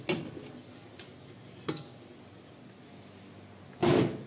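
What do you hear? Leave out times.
Brass pestle knocking and clinking against a brass mortar as ground walnuts are worked and tapped out.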